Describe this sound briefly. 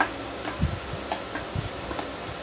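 A metal spoon scraping and clinking against a stainless-steel serving bowl as food is scooped out onto a steel plate, a handful of short sharp clinks scattered over a steady background hiss.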